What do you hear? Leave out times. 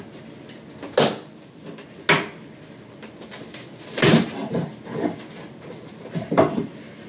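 Irregular knocks and clunks from hands working in the cabinet under a kitchen sink, around the garbage disposal and its drain pipes. About eight sharp knocks, unevenly spaced.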